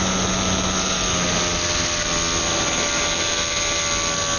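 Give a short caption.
An RC plane's small motor whines steadily, heard through the onboard mini camera.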